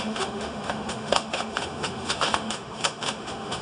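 A tarot deck being shuffled by hand: a quiet, irregular run of card clicks and riffles, about five a second.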